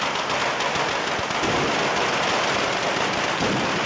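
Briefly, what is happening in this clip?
Fireworks mounted on a ceremonial cart going off continuously: a dense, rapid crackle of small firecrackers and pops, with a few louder bangs standing out now and then.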